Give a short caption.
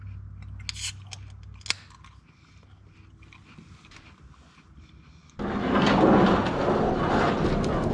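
A low steady hum inside a pickup's cab, with a few sharp clicks and small handling sounds.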